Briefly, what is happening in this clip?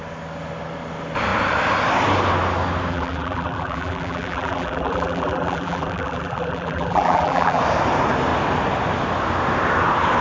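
Road traffic noise: vehicles passing on a main road, tyre and engine noise swelling and fading.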